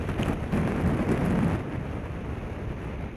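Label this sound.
wind noise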